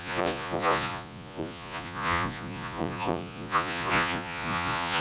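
Scattered light knocks, scrapes and rattles from a Kenwood stereo receiver's sheet-metal chassis and plastic faceplate as the unit is gripped and tilted by hand.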